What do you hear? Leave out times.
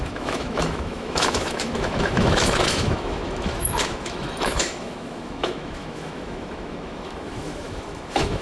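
Bicycle rattling and clunking as it is ridden slowly over uneven paving, with scattered sharp knocks.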